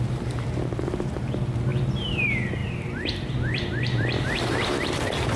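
A songbird singing: one falling whistled note, then a quick run of about eight short rising notes, some four a second. A faint steady low hum runs underneath.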